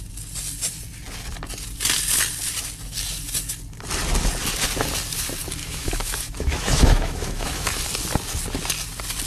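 Dry floral foam being crushed and crumbled in the hands: a continuous crisp, crunchy crackling made of many fine snaps, fuller and louder from about halfway through.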